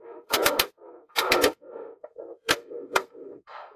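Small metal magnetic balls snapping together in sharp clicks as blocks of them are joined, in quick clusters of two or three and then single clicks, with a softer rattle of balls shifting between the clicks.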